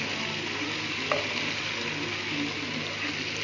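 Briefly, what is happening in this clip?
Boiled meat and spice masala sizzling in hot oil in a pan while being stirred and sautéed with a silicone spatula, a steady frying hiss.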